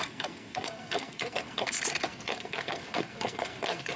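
Hooves of a pair of draft horses clopping at a walk, several uneven clops a second.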